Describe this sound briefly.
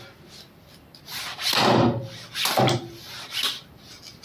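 A kitchen knife chopping chunks off a large raw carrot held over a steel bowl of water.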